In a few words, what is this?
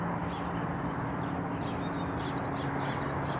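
cat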